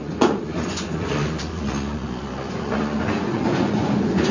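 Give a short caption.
A motor engine running steadily at idle, with several sharp knocks and clanks over it.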